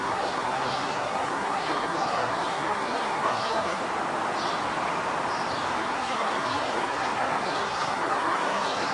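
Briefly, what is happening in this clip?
Distant city street ambience: a steady hum of traffic with birds chirping over it in short, repeated calls.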